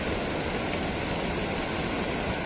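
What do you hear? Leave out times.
Heavy ocean surf breaking continuously, a steady rush of noise with no let-up.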